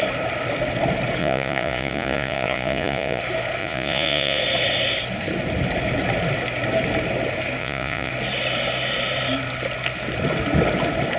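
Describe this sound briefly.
Scuba regulator breathing underwater.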